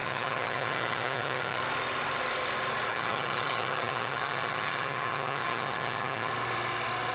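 Steyr 1090 tractor's diesel engine running hard and steady at full load, pulling a weight-transfer sled.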